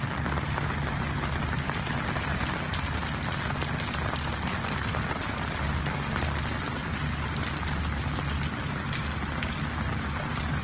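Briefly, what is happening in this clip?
Steady rain falling: a constant hiss with a fine patter of drops.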